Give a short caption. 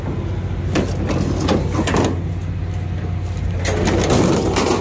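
Sheet-metal scrap being thrown off a pickup bed onto a scrap pile: repeated clangs and crashes of steel panels and cabinets, irregular and many over the stretch, above a steady low engine hum.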